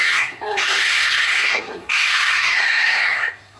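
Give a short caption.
A pug screaming in four long, loud, high-pitched cries while it is held and its front paw is handled.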